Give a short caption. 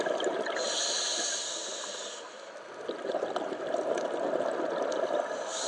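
A scuba diver breathing through a regulator underwater.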